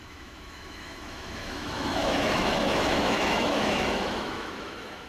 Sound effects > Vehicles
Tram 2025-10-27 klo 20.12.59
Finland, Public-transport, Tram